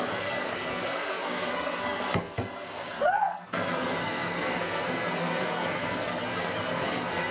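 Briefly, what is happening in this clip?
Hand-held hair dryer blowing into an iced-up freezer compartment to melt the ice: a steady rushing airflow with a thin motor whine.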